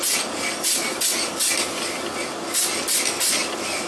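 Aerosol spray paint can hissing in about eight short bursts, with a gap of about a second in the middle, as light coats of paint are laid on a model truck cab.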